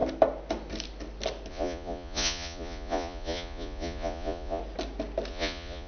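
Silicone spatula spreading seasoned cooked chickpeas across a parchment-lined baking tray: irregular soft scrapes on the paper and small clicks of the chickpeas rolling and knocking together, several a second.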